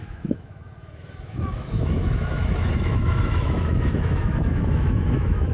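Motorcycle or scooter riding: engine and wind noise come in loudly about one and a half seconds in as the bike gets moving, and then hold steady. Before that, over a quieter stretch, there are a couple of light knocks.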